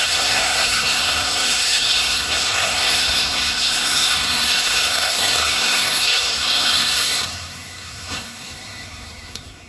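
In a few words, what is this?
rotary tool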